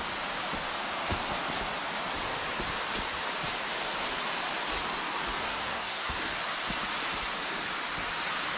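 Waterfall rushing: a steady, even hiss of falling water.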